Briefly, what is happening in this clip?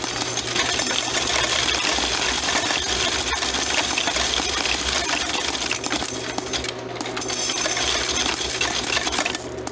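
Quarters clattering through a Cassida coin counter-sorter as they are swept by hand from its hopper into the spinning sorting disc: a dense, continuous rattle of coins.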